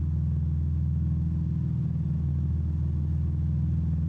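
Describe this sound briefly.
Toyota Supra Mk4's naturally aspirated 2JZ-GE 3.0-litre inline-six idling steadily with a deep, even exhaust note.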